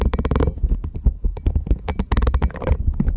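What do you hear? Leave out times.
A pink mascara-wand brush brushed and scratched rapidly over the mesh grilles of two microphones, close up, giving dense crackling scratches over a deep rumble.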